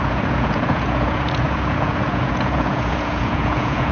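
Steady background noise with a faint constant hum, the noise floor of the voice-over recording between phrases.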